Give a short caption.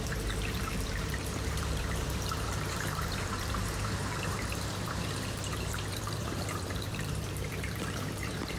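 Aquarium hang-on-back filter's outflow trickling and splashing into the tank water, with a steady low hum underneath.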